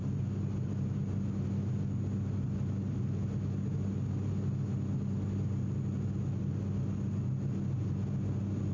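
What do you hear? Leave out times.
Cabin drone of an ATR 42-600 climbing after takeoff, heard beside the propeller: its Pratt & Whitney PW127 turboprop engines and six-blade propellers running steadily, a deep even hum with strong low propeller tones.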